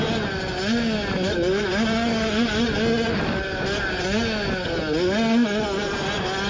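Youth 50cc two-stroke motocross bike engines racing, the pitch rising and falling over and over as the throttle opens and closes.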